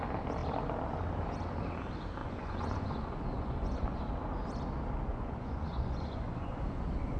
Berlin: Vermessungspunkt Friedel- / Pflügerstraße - Klangvermessung Kreuzkölln ::: 28.04.2011 ::: 09:45